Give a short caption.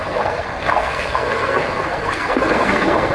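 Shallow stream running over rocks in a steady rush.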